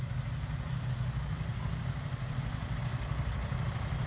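Diesel engine of a multi-axle dump truck idling steadily with a low, even rumble.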